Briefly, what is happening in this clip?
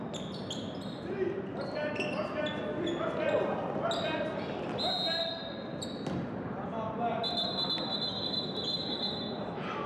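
Basketball game in a gym: voices of players and spectators echoing through the hall over a basketball bouncing and short sharp squeaks and knocks.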